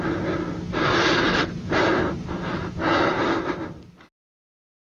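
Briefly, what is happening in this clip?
A person breathing heavily.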